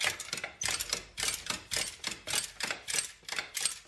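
Ratchet mechanism of a foot-operated jack-up wheel dolly clicking rapidly and evenly, about five clicks a second, as the pawl is released notch by notch to lower the tire.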